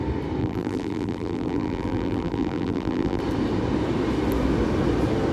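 Train running on the line, a steady rumble that grows gradually louder.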